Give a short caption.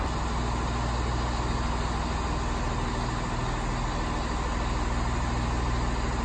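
Chiltern Railways Class 165 diesel multiple unit standing at the platform, its underfloor diesel engines idling with a steady low drone.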